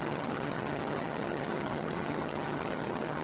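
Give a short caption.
Passenger train running at speed, heard at an open coach window: a steady rush of wind over the microphone mixed with the rolling noise of the wheels on the rails.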